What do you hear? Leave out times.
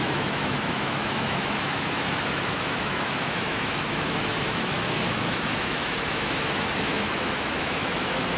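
Heavy tropical rain pouring down, a dense, steady hiss of rain hitting the road, puddles and leaves.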